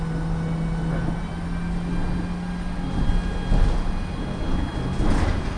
Tallinn, trolleybus stop at Balti jaam
Inside/outside sound - the sound inside of an empty trolleybus driving from Baltijaam (Tallinns main train station) to the next stop.
Tallinn, Estonia, 19 April, 23:50